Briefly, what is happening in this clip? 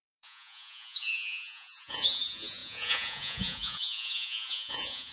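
Birds chirping throughout.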